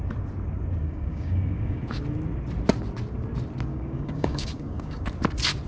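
Tennis ball struck by rackets in a rally: several sharp pops, the loudest about two and a half seconds in and near the end, with footsteps and shoe scuffs on the court between hits.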